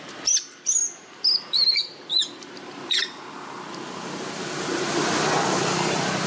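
A quick series of about six short, high-pitched chirping calls, each bending in pitch, followed by a steady rushing noise that slowly grows louder.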